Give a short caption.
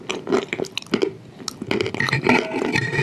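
A person chewing a mouthful of food right at the microphone.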